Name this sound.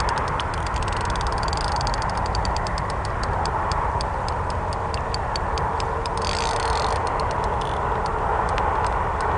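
fish splash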